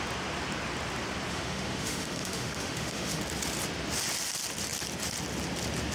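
Dry fallen chestnut leaves rustling and crackling, with one louder rustle about four seconds in, over a steady low outdoor rumble.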